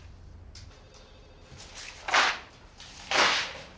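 Pages of a printed paper document being flipped: two brief rustling swishes about a second apart.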